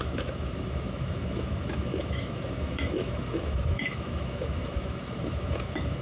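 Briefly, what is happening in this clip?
Scattered light clicks and clinks of a fork and spoon against a china plate and a glass bowl, with chewing.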